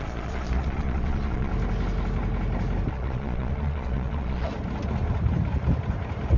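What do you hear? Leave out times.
Caterpillar 3208 V8 diesel of a 1987 Ford LN 8000 truck idling steadily.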